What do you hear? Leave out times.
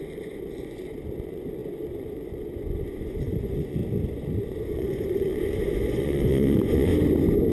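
Car driving along a lane, heard through a camera mounted on its bonnet.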